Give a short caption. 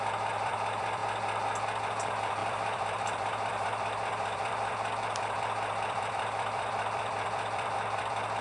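Diesel switcher locomotive sound.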